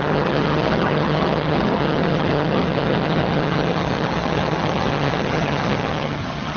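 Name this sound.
creek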